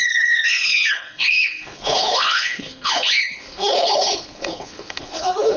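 A toddler screaming with laughter: a long, high-pitched squeal at the start, then repeated bursts of squealing giggles.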